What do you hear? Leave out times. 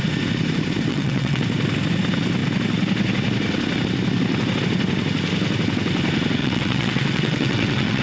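Boeing CH-47 Chinook tandem-rotor helicopter running: a steady, rapid rotor beat with a high turbine whine held over it.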